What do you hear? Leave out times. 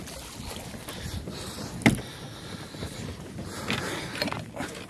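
A kayak moving through choppy sea water, with water splashing and sloshing against the hull and a few sharp knocks spread through it.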